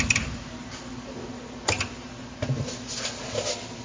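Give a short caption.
Typing: irregular runs of sharp key clicks with short pauses between them as a search is typed in.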